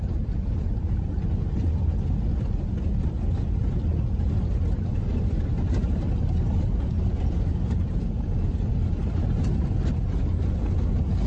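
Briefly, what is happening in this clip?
Vehicle engine and tyres on a rough dirt road, heard from inside the cab as a steady low rumble, with small rattles now and then.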